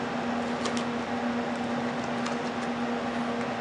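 A steady electrical hum with an even hiss, the room's background noise. A few faint ticks come from the cardboard box being handled.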